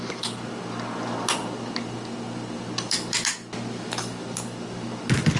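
Small objects handled and set down on a desk: scattered sharp clicks and taps, several in quick succession about three seconds in, over a low steady room hum.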